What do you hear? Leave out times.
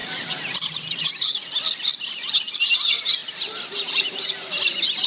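Rainbow lorikeets screeching and chattering in a constant, rapid, shrill stream, the harsh calls of birds fighting.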